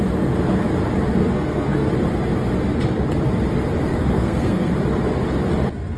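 Steady loud roar at a Mongolian barbecue griddle station, from its burners and the kitchen ventilation, with a faint click or two of the cook's sticks on the griddle. It drops off suddenly near the end.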